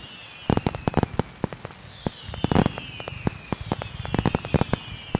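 Fireworks going off: irregular sharp bangs and crackles, the loudest about two and a half seconds in, with several falling whistles.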